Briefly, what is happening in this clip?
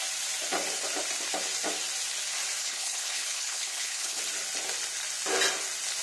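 Small whole bata fish shallow-frying in oil in a frying pan, with a steady sizzle.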